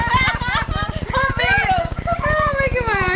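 High-pitched voices talking continuously, over a steady low buzz.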